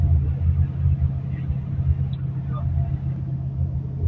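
Steady low drone inside an intercity coach's cabin, from the bus's engine running, with a constant hum underneath.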